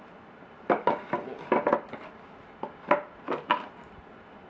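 Painted wooden boards being handled and shuffled on a worktable, making a scattered run of light knocks and clatters, about ten in a few seconds.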